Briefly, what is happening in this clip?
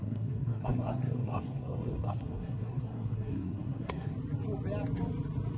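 A steady low engine rumble from a running vehicle, under indistinct men's voices.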